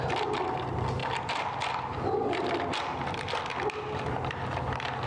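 Plastic syringes and needle caps clicking and rattling against each other and a plastic box as hands rummage through it, in a quick, irregular run of small clicks.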